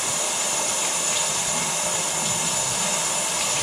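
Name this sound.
faucet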